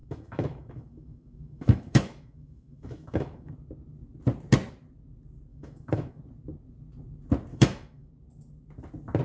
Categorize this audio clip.
Sound effects > Objects / House appliances